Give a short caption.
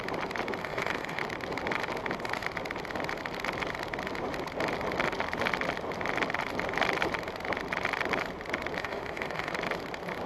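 A vehicle driving slowly over a rough dirt and stony track, heard from a dashcam inside it: a steady running noise with a dense crackle of small knocks and rattles from the tyres and body on the uneven ground.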